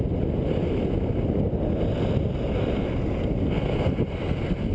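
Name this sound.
wind noise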